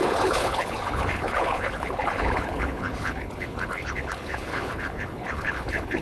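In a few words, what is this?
duck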